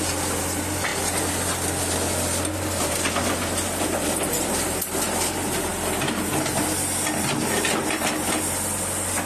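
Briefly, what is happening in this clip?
Caterpillar E70B hydraulic excavator's diesel engine running steadily while the boom and bucket are worked.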